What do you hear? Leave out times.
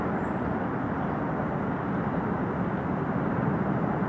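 Boeing 777 twin-jet engines on landing approach with gear down, heard from the ground as a steady rumbling roar.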